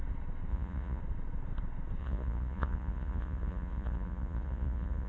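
Double-stack intermodal freight train rolling past as its last container cars go by, a continuous low rumble with wind buffeting the microphone. A few faint clicks come through, one clearer near the middle.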